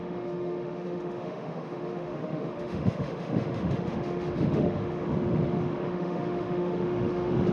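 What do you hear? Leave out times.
Departing express electric train rolling slowly through the station toward the listener: a steady electrical hum over wheel rumble that grows gradually louder as it draws near.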